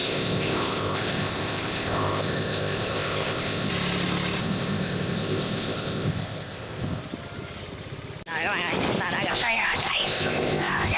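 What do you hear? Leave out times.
Motor scooter engine pulling away and riding at low speed, its note rising and falling with the throttle.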